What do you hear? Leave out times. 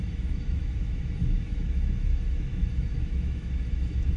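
Cockpit noise of a Cessna Citation V taxiing: a steady low rumble with thin, steady whine tones from its Pratt & Whitney JT15D turbofan engines running.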